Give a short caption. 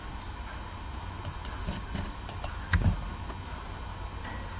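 Scattered single clicks of a computer mouse and keyboard keys at irregular intervals, over a low steady hum.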